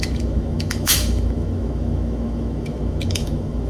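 LEGO plastic bricks clicking as arched pieces are pressed onto a model: a few light clicks, one sharp snap about a second in, and a small cluster of clicks near the end, over a low steady hum.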